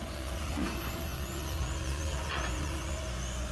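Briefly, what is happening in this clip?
Komatsu PC200 crawler excavator's diesel engine running steadily under digging load, with about ten sharp clanks and knocks from the bucket working earth.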